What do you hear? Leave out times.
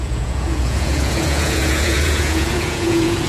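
Road traffic passing: engine rumble and tyre noise from heavy vehicles going by, swelling and fading as each passes.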